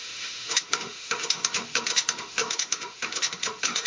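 Irregular metal clinks and clanks, several a second: a steel suspension control arm and press adapters being handled and set on the steel bed of a hydraulic shop press.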